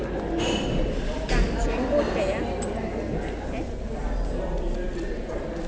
recorded june 16, 2008. - project: "hasenbrot - a private sound diary"
Zurich, Switzerland